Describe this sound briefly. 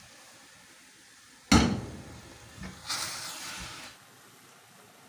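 Metal cookware clattering and scraping as steamed grated carrots are tipped into an aluminium kadai.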